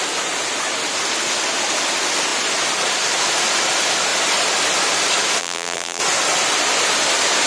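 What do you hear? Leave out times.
Steady rush of a rocky mountain stream and small waterfall cascading over granite slabs into a pool, slowly growing louder.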